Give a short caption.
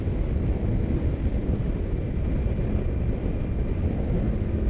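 Steady rush of wind over the microphone at motorway speed, with the drone of an Aprilia RSV4 RR's V4 engine running on light throttle underneath, the bike still being run in.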